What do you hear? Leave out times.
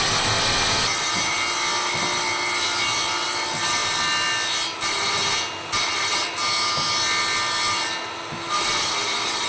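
A hand-held electric power saw cutting into the wooden hull timber of a small boat, running loud and steady with its note shifting as it bites.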